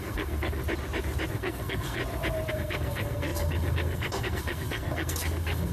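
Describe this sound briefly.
Young dog panting quickly and evenly with its mouth open while lying at rest, each breath a short huff.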